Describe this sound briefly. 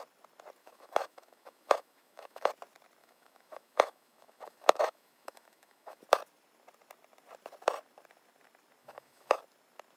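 Embroidery needle punching through fabric stretched taut in a hoop, with thread drawn through after each stitch.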